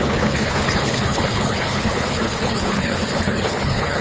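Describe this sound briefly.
1950 Chevrolet 3100 pickup's inline-six engine idling steadily, heard close up under the open hood.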